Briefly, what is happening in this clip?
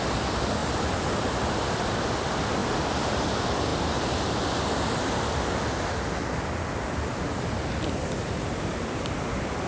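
Waterfall: river water rushing steadily and loudly over and between rocks.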